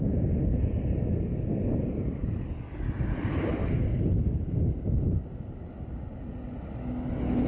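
Wind buffeting the microphone of a camera on a moving bicycle. Near the end a truck draws alongside, adding a steady engine hum that grows louder.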